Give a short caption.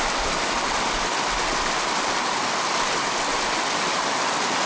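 Steady rushing noise of running water.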